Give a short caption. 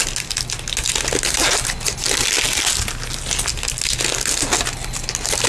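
Foil wrappers of trading-card packs being torn open and crumpled by hand, in irregular bursts of crackly rustling.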